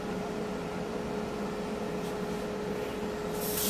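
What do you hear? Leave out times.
Kitchen cooking sounds.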